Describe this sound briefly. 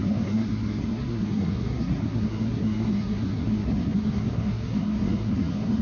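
An airliner's jet engines at idle, heard from inside the cabin during taxiing: a steady low rumble with an unchanging hum.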